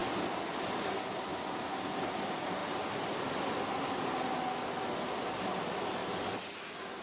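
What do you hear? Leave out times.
Keihan 2600-series electric commuter train running past close by on curved track through points: wheel and track noise rises to a loud, steady level as the cars go by, with a thin steady wheel squeal. A higher squeal follows as the last cars pass.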